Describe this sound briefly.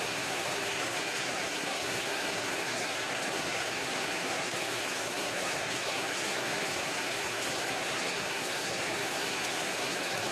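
Heavy rain falling in a steady, dense hiss.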